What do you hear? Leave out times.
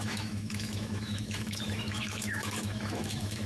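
Water splashing in a pan or bowl, with pots and dishes clinking and clattering, as peeled garlic is rinsed.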